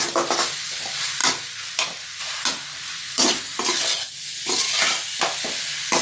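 Metal ladle scraping and knocking irregularly against a metal pan as chopped, boiled goat intestine (boti) is stirred and tossed through masala. Under the strokes, a steady sizzle of frying.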